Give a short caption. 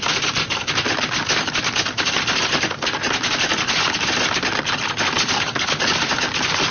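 Dense, rapid clatter of computer keyboard keys, many typists at once as in a typing exam centre, going on without a break apart from a couple of brief small dips.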